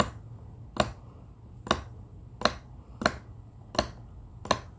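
Craftsman V-Series 3/8-inch drive 96-tooth flex-head ratchet clicking as it is turned slowly by hand in its free direction. Seven sharp single clicks come about three-quarters of a second apart, one each time the pawl drops over a tooth.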